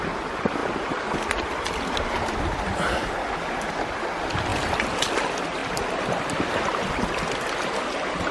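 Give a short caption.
A rain-swollen valley stream rushing steadily, with a few sharp clicks and knocks over it.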